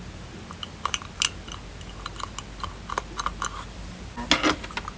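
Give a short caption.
Small squishy toys made of thick clear adhesive tape squeezed and handled, giving scattered light clicks and sticky crackles.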